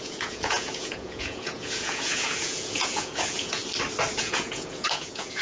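Kittens tussling in a round scratcher bed: claws scratching and rustling against it, with scattered light taps and clicks. The sharpest tap comes about four and a half seconds in.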